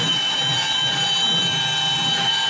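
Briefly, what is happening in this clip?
CNC router spindle running, its small end mill plunging into a hardwood board and starting to mill out a letter.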